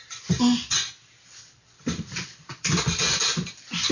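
A person imitating a dog: a short whine about half a second in, then a quick run of short, breathy dog-like huffs from about two seconds in.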